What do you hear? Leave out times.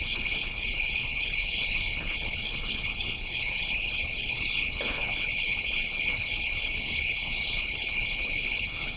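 Steady insect chorus, like crickets at night.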